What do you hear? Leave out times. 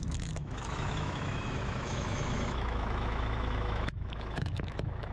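A string of short clips of a vehicle's engine running as its tyre rolls over and crushes objects, among them a plastic toy car and food packages.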